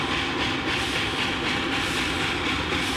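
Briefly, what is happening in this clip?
1927 steam locomotive (Pikku Jumbo) approaching under steam, making a loud, steady rush of exhaust and steam noise together with the running of the train.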